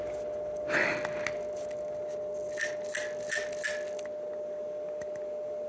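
Four sharp clicks in quick succession, a little over three a second, from handling a fountain pen while refilling it, after a brief soft rustle about a second in. A faint steady hum sits under it all.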